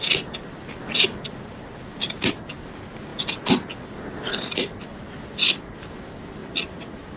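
Small scissors snipping through the wrapped yarn loops of a pom pom to cut it open, a faint crisp snip about once a second.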